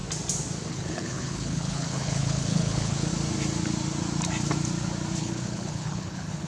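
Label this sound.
vehicle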